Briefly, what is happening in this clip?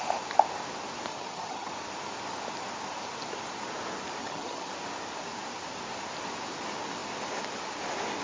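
A faint steady hiss.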